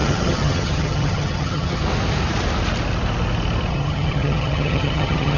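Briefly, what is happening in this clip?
Cars and a truck driving slowly through deep floodwater: engines running low under a steady rush and splash of water pushed aside by the wheels.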